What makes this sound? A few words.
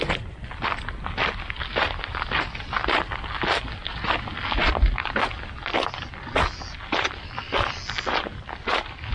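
footsteps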